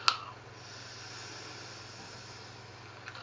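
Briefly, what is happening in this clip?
A click.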